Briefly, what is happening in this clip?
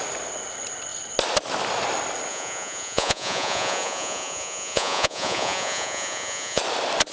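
Multi-shot consumer firework going off.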